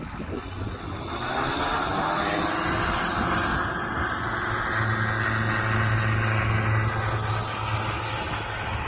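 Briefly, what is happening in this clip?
Wind buffeting the microphone.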